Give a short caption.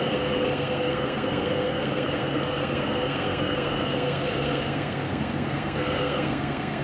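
CNC lathe turning a metal shaft with a turret-mounted insert tool: a steady machine hum.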